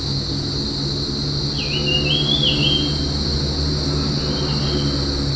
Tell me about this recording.
Mountain trail, Cicadas cry, Bird calls, Traffic Sound